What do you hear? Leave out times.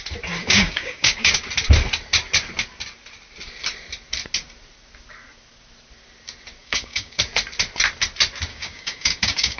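A poodle-cross dog's claws clicking and scrabbling on a hardwood floor in two spells of quick taps.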